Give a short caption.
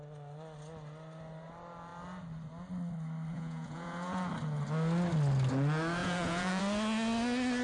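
Rally car engines revving hard on a gravel stage, pitch climbing and falling with each gear change and lift as the cars accelerate and pass close, with tyres scrabbling on the loose surface. The sound is loudest from about a quarter to half way in, drops sharply.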